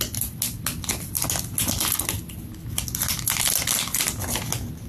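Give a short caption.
Foil wrapper of a Panini Mosaic football card pack crinkling and tearing open in gloved hands.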